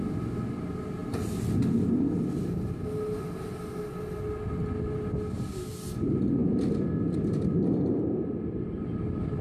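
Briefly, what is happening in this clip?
Steel coil cut-to-length line running: the leveling machine's electric motor gives a steady hum while the steel strip feeds off the coil through the rollers.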